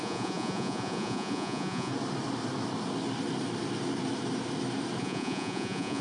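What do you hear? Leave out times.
JR West 103 series electric train standing at a station platform, its onboard equipment giving a steady hum.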